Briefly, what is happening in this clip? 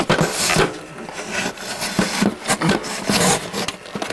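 Irregular rustling, scraping and light knocks of plastic action figures and props being handled and moved about, with a few louder swells of rustling.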